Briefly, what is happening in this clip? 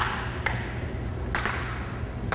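Celluloid table tennis balls struck with rubber-faced paddles and bouncing on a wooden gym floor in a backspin drill.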